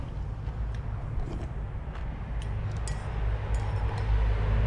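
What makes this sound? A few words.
vehicle engine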